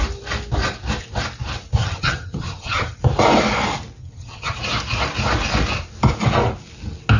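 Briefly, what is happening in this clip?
A thick bsissa paste being mixed in a wooden bowl by hand and with a spoon.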